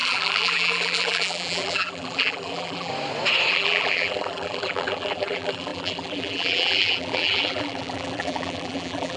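Drag-racing cars launching and accelerating hard, engines rising in pitch as they pull away, with repeated bursts of tire squeal.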